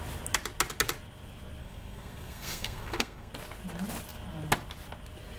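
Computer keyboard keystrokes: a quick run of clicks about half a second in, then a few single key presses spaced out.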